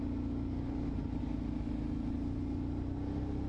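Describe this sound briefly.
ATV engine running under way on a gravel trail.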